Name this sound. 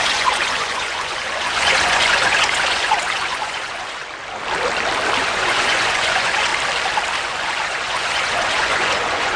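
stream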